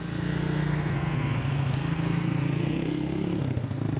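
Motorcycle engines running, with a steady low hum whose pitch dips briefly about three and a half seconds in.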